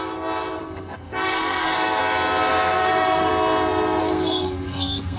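CSX ET44AH locomotive's air horn sounding for a grade crossing: a shorter blast ending about a second in, then a long blast of about three and a half seconds, over the low rumble of the passing locomotive.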